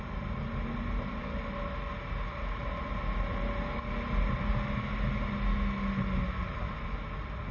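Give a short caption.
BMW 328i's straight-six engine pulling hard up a twisting climb, its note rising again and again as it accelerates out of the bends and falling back between them. Heavy wind and road rumble sit under the engine.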